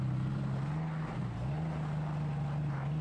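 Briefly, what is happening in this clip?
Jeep Cherokee XJ engine working under load as it crawls up a steep rock ledge.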